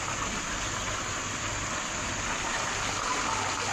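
Steady hissing and sizzling from the pot cooking on the gas stove.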